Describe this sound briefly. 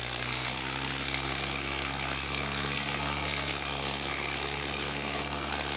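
Mahindra Arjun 605 tractor's four-cylinder diesel engine running steadily under heavy load as it pulls a fully loaded trolley up a steep climb.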